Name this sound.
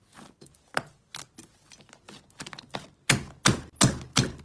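slime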